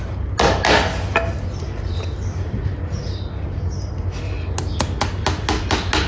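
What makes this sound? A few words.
hammer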